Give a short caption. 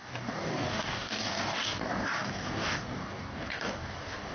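Skateboard wheels rolling over rough pavement, with repeated sharp clacks and knocks from the board.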